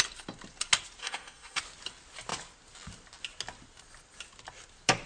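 Hand-operated hydraulic pump being worked to drive a 1-inch hydraulic knockout punch through a sheet-steel enclosure: a string of light, irregular clicks and ticks, with one sharper click near the end.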